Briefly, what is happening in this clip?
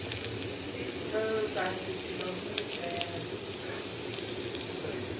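Brinjal (eggplant) slices sizzling steadily as they fry in hot oil in a frying pan.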